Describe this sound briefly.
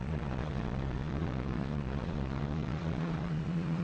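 Onboard sound of a BMW S1000RR inline-four sport bike riding at motorway speed: a steady engine note under heavy wind rush, the pitch climbing slowly as it pulls.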